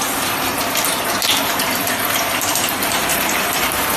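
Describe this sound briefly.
Steady trickle of water running through a hydroponic growing rack's PVC pipes and troughs.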